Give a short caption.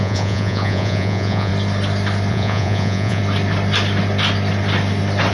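A sumped aquarium running: a steady low hum from its pump with water trickling through the overflow.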